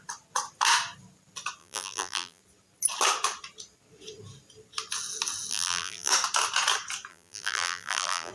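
Kinder Joy plastic egg capsules and their wrapper being handled and pulled apart: an irregular run of plastic clicks, crinkles and scrapes.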